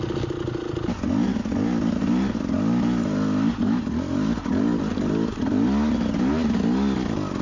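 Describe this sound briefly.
Enduro dirt bike engine revving up and down again and again under load on a steep, rocky trail climb.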